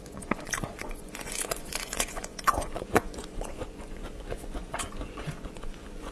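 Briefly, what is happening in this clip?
Close-up eating sounds of raw marinated prawns: shells cracking and tearing as they are peeled by hand, with wet chewing and crunching in an irregular stream of sharp clicks, over a faint steady hum.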